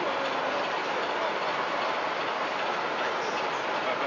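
A model diesel locomotive hauling a coach along a model railway layout, heard against a steady hall-wide background noise.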